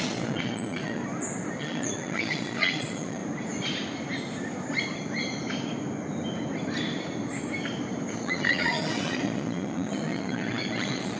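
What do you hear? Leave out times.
Rainforest dawn chorus: scattered bird chirps and calls over a steady high-pitched insect drone and a low, even background noise.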